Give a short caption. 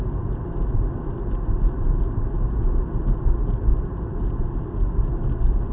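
Steady road and engine noise heard from inside the cabin of a moving car cruising at city speed.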